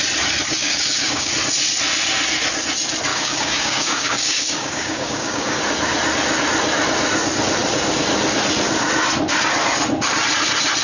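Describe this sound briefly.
Compressed air from a ½ HP compressor blasting through an air-duster gun into a PC case to blow out dust: a loud, steady hiss.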